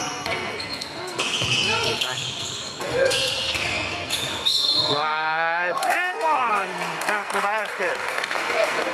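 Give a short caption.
Basketball game on a hardwood gym floor: a ball dribbling and bouncing, sneakers squeaking, and players and onlookers calling out, with the echo of a large gym.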